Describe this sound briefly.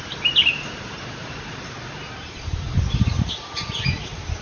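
Birds chirping and calling throughout, over a low steady drone from an approaching CC 201 diesel-electric locomotive working uphill.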